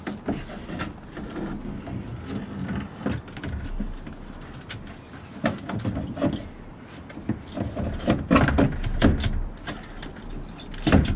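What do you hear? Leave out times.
Plastic radiator fan shroud of a Volkswagen Golf Mk5 being worked down into position behind the radiator.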